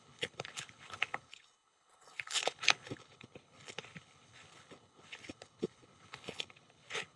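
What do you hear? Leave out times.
Hands handling a small leather snap wallet.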